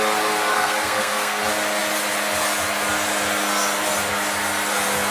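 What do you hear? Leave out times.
Hand-held gas torch flame hissing steadily as it heats an aluminium alloy wheel rim before straightening, with a steady hum of low tones underneath.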